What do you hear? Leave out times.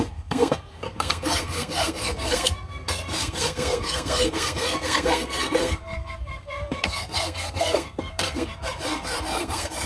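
Handheld angle grinder sharpening the edge of a steel knife blade: a loud steady hiss of disc on steel over the motor's hum.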